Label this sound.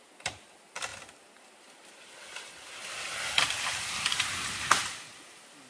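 knocking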